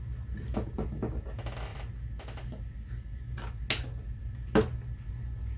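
Scissors snipping ribbon and the ribbon being handled: a run of sharp clicks and short rustles, the loudest snip about three and a half seconds in, over a low steady hum.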